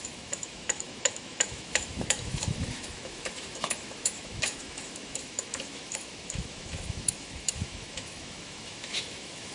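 Irregular small metallic clicks and ticks, with a few dull knocks, from the steel parts of a homemade gear-cutting attachment being handled and fitted together on a metal shaper's table.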